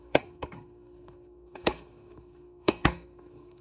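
A mixing utensil knocking against a bowl while stirring beaten egg into mashed potatoes: about five sharp, irregular clacks, two of them in quick pairs.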